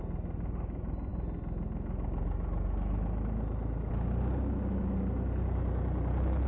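Farm tractor's diesel engine running steadily at low revs while towing a sled through snow, heard close up, getting a little louder about halfway through.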